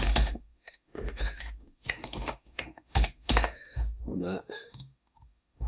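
Typing on a computer keyboard: irregular runs of keystrokes with short pauses, a few keys struck harder than the rest.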